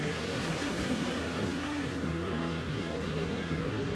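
Four-wheel-drive ute towing a loaded trailer, its engine running steadily under load as it drives through mud and shallow water, with the hiss of tyres and splashing over it.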